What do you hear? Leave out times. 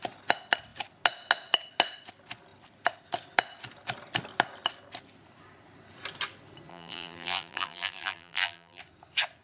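Stone pestle pounding in a granite mortar, grinding herbs and spices into a paste.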